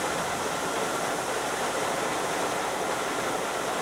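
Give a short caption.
TU4 narrow-gauge diesel locomotive standing with its V12 diesel engine idling steadily.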